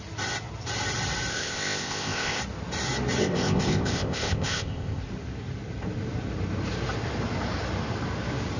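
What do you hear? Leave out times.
Compressed-air blow gun blasting air into the engine at the oil filter mount to force the last of the old oil out through the oil pan drain. It comes in a string of short hissing blasts.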